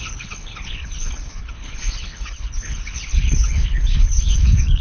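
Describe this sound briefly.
Small songbirds chirping and twittering in quick, high, overlapping calls.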